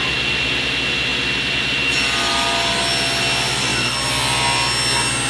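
SawStop table saw ripping cherry boards: a steady whine from the spinning blade, with more high tones joining about two seconds in as the cut goes on.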